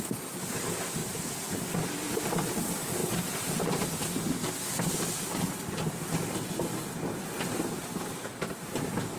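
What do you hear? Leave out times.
Automatic car wash heard from inside the car: water spraying onto the windshield and body while the cloth brushes sweep across the glass, with scattered soft thumps as the brushes hit the car.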